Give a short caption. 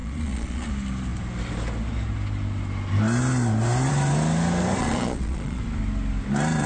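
Nissan GQ Patrol's engine revving up and falling back over and over as it crawls up a rocky, rutted climb, with stretches of scrabbling tyre and rock noise between the revs.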